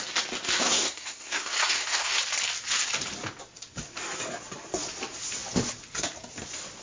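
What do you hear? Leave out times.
Cardboard shipping box being opened by hand: short rasps of tape and cardboard being worked loose.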